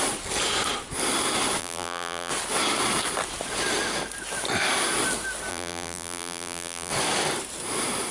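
Dry branches and grass rustling with irregular footsteps as someone pushes through a blackthorn thicket, parting the twigs by hand, with breathing close to the microphone.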